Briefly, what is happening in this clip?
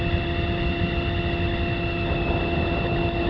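Onboard sound of a Skywalker model plane's electric motor and propeller running in flight: a steady whine over rushing air.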